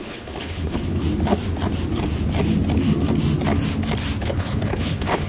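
Rapid, irregular rustling and clicking of lime tree leaves and twigs being handled and brushed close to the microphone.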